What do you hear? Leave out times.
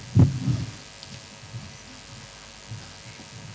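Lectern microphone being handled and bumped.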